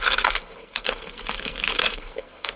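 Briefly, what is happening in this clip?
Small Phillips screwdriver loosening the bottom-cover screws of a Lenovo ThinkPad P1 Gen 4 laptop: irregular small clicks and ticks of the bit and tool against the screws and cover, in short clusters with brief pauses between screws.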